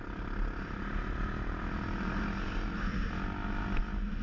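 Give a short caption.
Honda ATV engine running at a fairly steady pace while riding over sand, with a low wind rumble on the microphone and a few short jolts from bumps.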